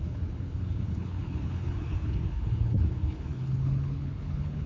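Steady low rumble of a motor, like running engine or traffic noise, with one short low thump a little after two and a half seconds in.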